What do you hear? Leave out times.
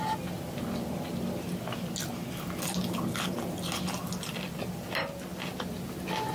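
Close-miked chewing and mouth sounds of someone eating broccoli and tomato slices by hand: many small irregular wet clicks and smacks over a low steady hum.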